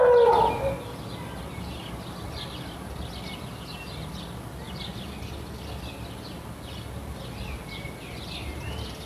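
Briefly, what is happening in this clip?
Small birds chirping.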